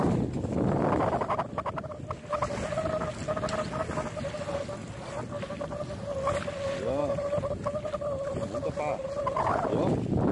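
Wind rushing over the microphone aboard a sailing yacht under way. From about a second in, a steady mid-pitched hum runs underneath, with a brief warbling sound about six and a half seconds in.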